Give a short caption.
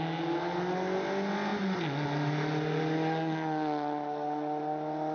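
VW Golf III rally car's engine revving hard as it is driven flat out, its pitch climbing through each gear and dropping sharply at every gear change and lift for the corners, over and over.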